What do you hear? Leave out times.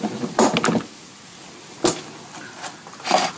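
Handling noises from a removed rocker cover and a gloved hand working over it.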